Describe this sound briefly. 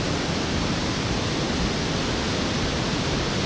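Steady rush of small waterfalls and cascades pouring over boulders in a rocky mountain stream.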